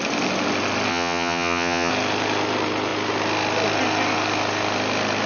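Bolens mulch mower's Briggs & Stratton engine freshly started, picking up speed and settling to a steady run about half a second in. It is running again after a carburetor clean-out let the primer draw fuel, though the owner thinks it has a bad vibration from a bent shaft.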